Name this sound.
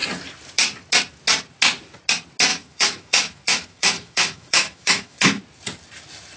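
hammer and chisel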